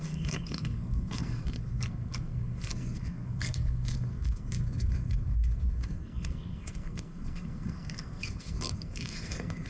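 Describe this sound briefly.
Loose stacked-leather washers on the handle of a United Cutlery Ka-Bar copy scraping and clicking as they are twisted by hand; with the glued-on pommel gone, nothing holds the stack tight.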